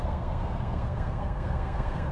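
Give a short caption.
Steady in-cab noise of a semi-truck cruising at highway speed: a low engine drone under constant tyre and road rumble.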